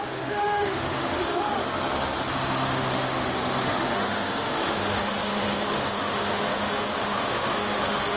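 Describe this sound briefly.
Pocket bike's small engine revved hard and held at high revs during a burnout, its rear wheel spinning in dirt.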